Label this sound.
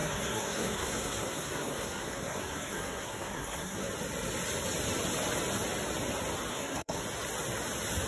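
ocean waves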